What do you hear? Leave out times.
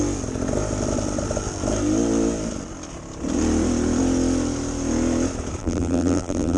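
Beta Xtrainer's two-stroke dirt bike engine under way on a trail, revving up and down with each throttle change, with clatter from the bike.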